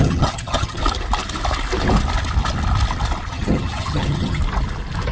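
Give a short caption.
Water pouring from a plastic jerrycan into a pool in a heap of sand and cement mix, trickling and splashing.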